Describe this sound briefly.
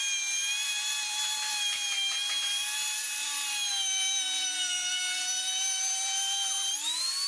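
Electric woodworking power tool running at high speed and cutting wood, a steady high whine with a rasping edge.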